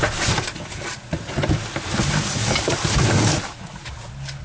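Cardboard boxes and gear being handled and shoved into the cargo area of a Land Rover Defender: rustling, scraping and several knocks and thumps, with a low steady hum underneath near the end.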